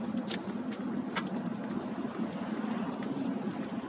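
Steady road noise inside a moving car: tyres on a wet, slushy road over a low engine hum, with two sharp clicks about half a second and one and a half seconds in.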